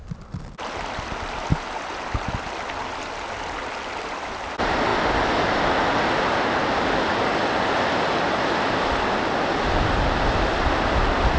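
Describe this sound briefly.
A small mountain stream cascading over boulders.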